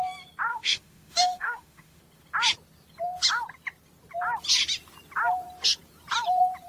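Mixed wetland bird calls named as purple swamphen, snipe and greater painted-snipe. Short calls fall in pitch and end on a brief steady note, alternating with sharp high chirps in a fast, evenly repeating pattern.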